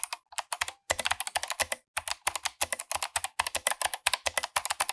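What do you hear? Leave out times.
Fast continuous typing on a K-Type mechanical keyboard with clicky Kailh Box Navy switches and SA Pulse keycaps.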